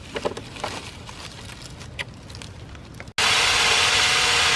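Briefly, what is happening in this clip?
Cordless drill spinning a hole saw through an aluminum panel sandwiched between plywood sheets.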